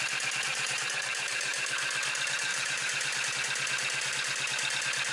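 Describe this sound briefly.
Model vertical twin-cylinder steam engine running on compressed air, its exhaust beating in a rapid, steady stream of chuffs as it drives an oversized 5-inch boat propeller on its shaft.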